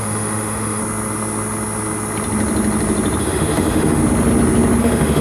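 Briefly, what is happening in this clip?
Benchtop mill-drill running a 3 mm end mill down into a seized screw to mill it out.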